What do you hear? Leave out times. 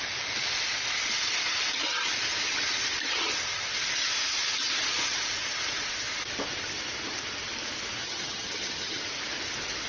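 Chicken gizzards sizzling in a wok while a metal spatula scrapes and clatters against the pan, tossing them with freshly added sauce and seasoning.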